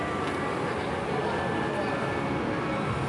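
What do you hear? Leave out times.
Steady shopping-mall background noise echoing in a large atrium: a constant rumble with a murmur of distant voices.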